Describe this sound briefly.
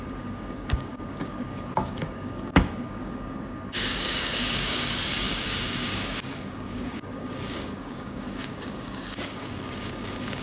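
Cardboard box being opened by hand.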